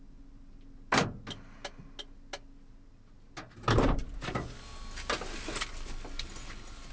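Inside a Suzuki kei truck's cab: a few sharp clicks, then the driver's door opens with a heavy thump about three and a half seconds in, and the outside noise comes into the cab.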